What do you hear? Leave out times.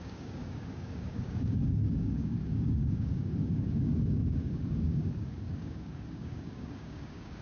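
Heavy rain falling steadily during a thunderstorm.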